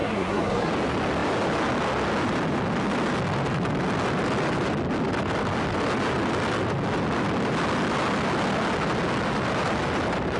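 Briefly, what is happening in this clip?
Freefall airflow blasting over the camera's microphone: a loud, steady rushing roar of wind.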